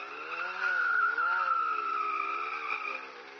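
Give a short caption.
Sportbike engine revving up and down in quick pulses while the rear tyre squeals in a steady high tone through a drifting circle.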